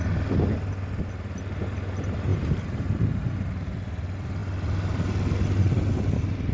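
200cc four-stroke ATV engine idling with a steady low hum.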